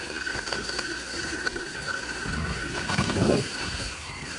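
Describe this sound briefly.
Electric motor and gearbox whine of a 1/10-scale RC crawler truck pushing a V snow plow through deep snow.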